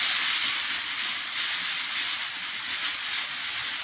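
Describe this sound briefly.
Kylin King 'Bees Escaping' firework fountain spraying sparks with a steady hiss.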